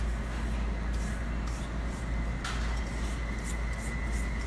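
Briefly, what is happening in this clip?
Spatula scraping the sides of a stainless steel stand-mixer bowl of creamed butter and sugar, faint rubbing with two short clicks against the bowl, over a steady low hum.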